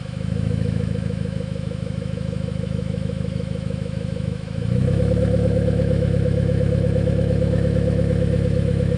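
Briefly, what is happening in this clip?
Renault Clio IV RS's 1.6-litre turbocharged four-cylinder, breathing through an Inoxcar aftermarket intermediate pipe and silencer. It starts with a brief flare of revs and settles to a steady idle.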